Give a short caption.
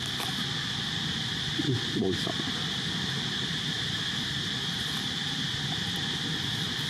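Steady high-pitched chorus of insects such as crickets or cicadas, unbroken throughout.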